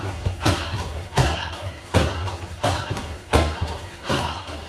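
Barefoot round kicks landing on a freestanding punch bag in a steady rhythm: a sharp thud about every three-quarters of a second, eight in all.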